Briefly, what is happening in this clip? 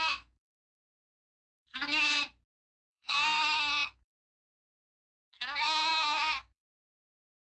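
Lambs bleating.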